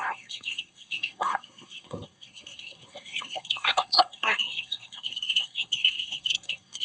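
Young chicks peeping in a constant stream of quick high chirps, with a hen clucking now and then.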